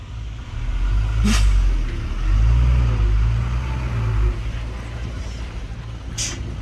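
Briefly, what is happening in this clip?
Diesel engines of heavy earthmoving machines working, a deep steady drone that swells and eases several times with load.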